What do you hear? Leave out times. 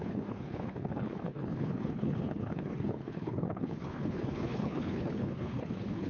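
Wind buffeting the microphone of a phone carried on a moving motor two-wheeler, a steady rough rush, with the vehicle's engine and road noise under it.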